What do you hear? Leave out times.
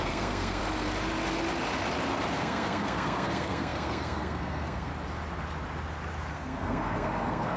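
Japanese medium-duty diesel trucks driving, in successive clips. First one swells loud as it passes on a road.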